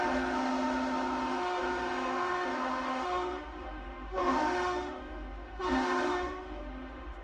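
Ship's horn of the 1,004-foot Great Lakes freighter American Spirit: a loud, deep chord of several steady tones, one long blast of about four seconds, then two short blasts.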